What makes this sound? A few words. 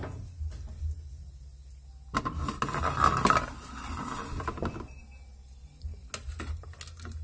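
dish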